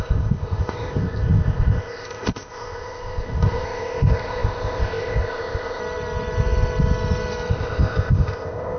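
Quadcopter drone hovering overhead: a steady, slightly wavering whine from its propellers, with wind gusting on the microphone underneath.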